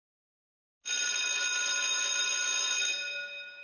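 An electric bell ringing for about two seconds, starting about a second in, then fading out.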